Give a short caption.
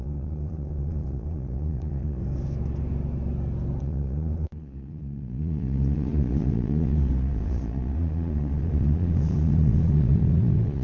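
Road and engine rumble heard from inside the cabin of a moving car, with a low drone that swells and fades several times.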